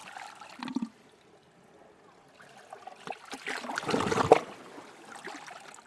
C. Dos Calas, Benidorm, Alicante, Espagne - Benidorm - Espagne - Crique de Ti Ximo
Benidorm - Province d'Alicante - Espagne
Crique de Ti Ximo
Ambiance 1
ZOOM H6